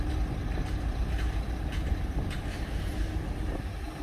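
Crawler excavator's diesel engine running steadily under load as the machine slews its upper structure and moves its boom and arm, with a few light clanks mixed in.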